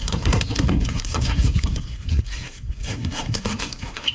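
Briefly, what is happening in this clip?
A small bull shark flopping on a wooden dock, its body and tail slapping and knocking the wet boards over and over in quick, irregular thuds.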